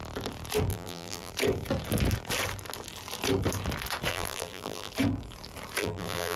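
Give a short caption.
Hands squishing, stretching and folding glossy slime: a dense run of sticky clicks, crackles and pops as the slime pulls apart and air pockets burst.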